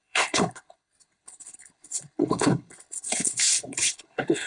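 Stiff paper-covered album boards being handled and slid across a cutting mat: a knock about half a second in, then irregular rustling and scraping of card.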